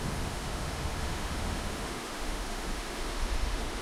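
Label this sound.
wind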